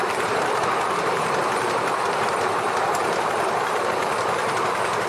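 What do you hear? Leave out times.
A 7¼-inch gauge model of an LMS Black Five steam locomotive running with its train, heard from the footplate: a loud, steady rushing noise with faint clicks from the wheels on the track.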